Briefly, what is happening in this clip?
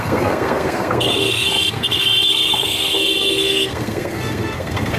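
Motorcycle engine running while riding, heard from on the bike.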